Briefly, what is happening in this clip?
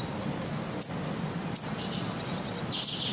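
Looped birdsong.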